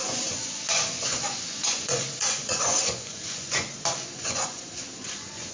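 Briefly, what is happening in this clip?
Onions, shallots and chopped tomato sizzling in coconut oil in an aluminium kadai, while a metal slotted spoon stirs and scrapes, clacking irregularly against the pan.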